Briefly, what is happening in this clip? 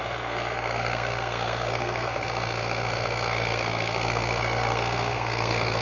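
ACE DI-6565 tractor's diesel engine running steadily under load while it drives a 2-metre rotavator through the soil, growing gradually louder as the tractor draws nearer.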